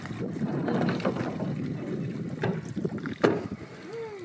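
Small rowboat being rowed: water swishing from the oar strokes and along the hull, with a few sharp knocks, the loudest about three and a half seconds in. Near the end comes a brief call that rises and falls in pitch.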